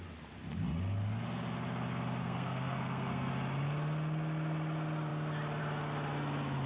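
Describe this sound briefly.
A 2002 Chevrolet Camaro Z28's 5.7-litre LS1 V8 is revved hard in a burnout on wet concrete.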